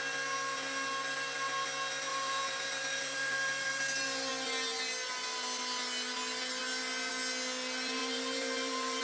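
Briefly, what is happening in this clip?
Electric hand planer, mounted upside down as a small jointer, running at speed with a steady motor whine.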